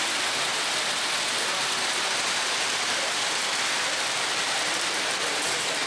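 Model trains running around a layout, a steady even whirring rattle of wheels on metal track.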